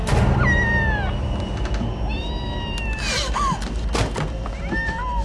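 A sharp thump, then a cat meowing about four times, drawn-out calls that fall in pitch, over a low steady drone.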